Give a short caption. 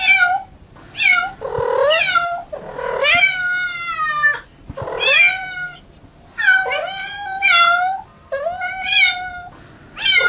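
Domestic cats meowing over and over, mostly short calls one after another.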